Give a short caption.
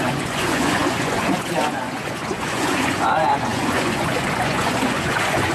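Pool water sloshing and splashing continuously as children kick mermaid tails in the shallows at the pool's edge.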